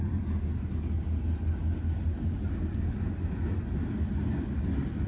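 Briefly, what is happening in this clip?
Wheeling & Lake Erie freight train rolling past.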